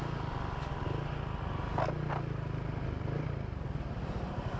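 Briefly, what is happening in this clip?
Motorcycle engine running under load on a rough trail.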